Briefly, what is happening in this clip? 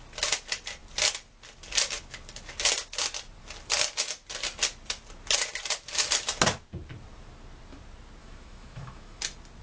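3x3 speedcube being turned fast by hand, with plastic layers clicking and clacking in quick rattling runs.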